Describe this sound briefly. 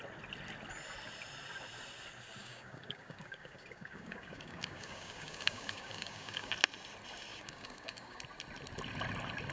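Underwater sound heard through a camera housing.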